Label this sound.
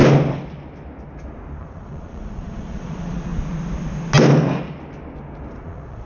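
rifle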